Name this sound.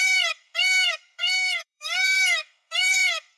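peacock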